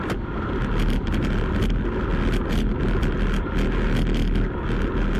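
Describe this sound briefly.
Wind rushing over a bike-mounted camera's microphone at about 45 km/h, with road and tyre noise underneath, loud and steady throughout. Frequent sharp clicks and knocks punctuate it as the bike rides over the road surface.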